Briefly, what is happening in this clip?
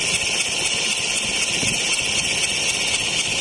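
Kubota V1502 four-cylinder diesel engine running at idle with a fast, even clatter.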